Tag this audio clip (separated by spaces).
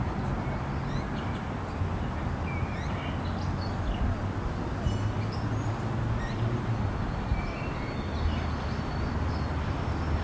atmos atmosphere birds nature outside